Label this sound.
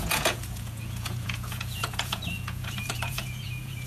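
motorcycle kick-start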